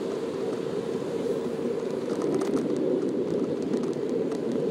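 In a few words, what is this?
bicycle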